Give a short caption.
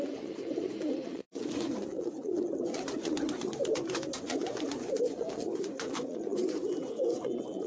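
A loft full of domestic high-flyer pigeons cooing without pause, many birds overlapping into one continuous murmur.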